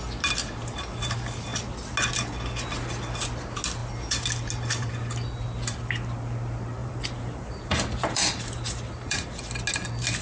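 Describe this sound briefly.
Light metal clicks and scrapes of a steel pick working in the valve bores of a Ford 4R100 transmission valve body, prying at a stuck piston. The clinks come scattered and irregular over a steady low hum.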